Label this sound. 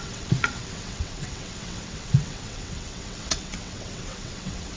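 tabernacle door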